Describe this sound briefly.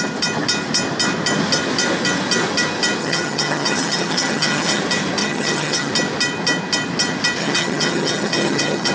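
A RACO mechanical crossing bell striking in a rapid, even rhythm over the rumble and clatter of a Union Pacific freight train's cars rolling past on the rails.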